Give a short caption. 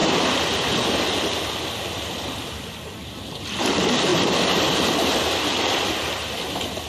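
Rushing water ambience, a steady wash of noise that swells and ebbs, with four louder surges.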